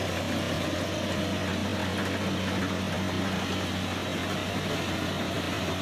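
Kubota DC-70 Plus rice combine harvester running steadily while harvesting, its diesel engine giving a constant low hum under a dense mechanical noise from the cutting and threshing gear.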